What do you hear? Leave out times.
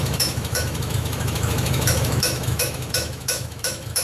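A steady low hum.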